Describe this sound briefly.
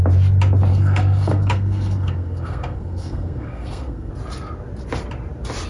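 A gloved hand rubbing and smearing acrylic paint across a stretched canvas.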